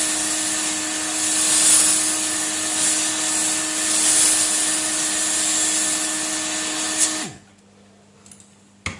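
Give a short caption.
Hot air rework gun blowing at 550 °C onto a micro USB charging port's solder joints to free the port.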